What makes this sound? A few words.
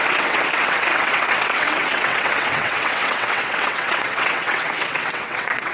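audience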